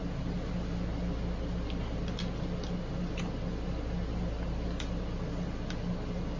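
Steady low hum of room background noise, with a few faint short clicks and crinkles as a plastic water bottle is picked up and drunk from near the end.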